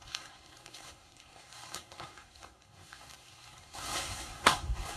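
Plastic mailer bag and the packaging inside it crinkling and rustling as they are pulled open by hand, with a louder stretch of crinkling about three and a half seconds in and a single sharp snap about four and a half seconds in.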